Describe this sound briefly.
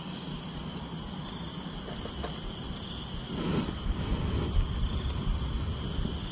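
Steady, high-pitched chorus of insects, shrilling without a break.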